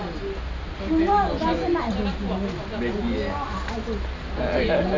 烏來區烏來里, New Taipei, Taiwan - At the bus station
At the bus station, Ready to take the bus